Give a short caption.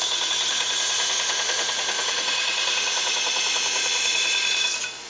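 Grizzly / Shop Fox 2x72 belt grinder running steadily while an axe head is ground against the belt in three passes.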